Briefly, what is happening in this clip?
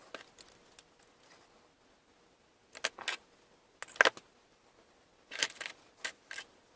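Stiff metal wire rods and small metal parts clinking and tapping against each other and the bench as they are handled, in scattered short bursts.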